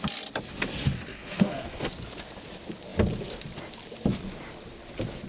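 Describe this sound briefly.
Wind buffeting the microphone and water rushing along a small sailboat's hull as it comes about in gusty wind, with scattered knocks and rattles from the rigging and lines.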